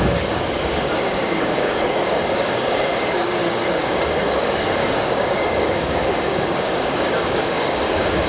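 Steady din of a crowded exhibition hall mixed with radio-controlled model construction machines at work, a 1:14-scale hydraulic excavator and a model tractor-trailer, with a faint steady high whine.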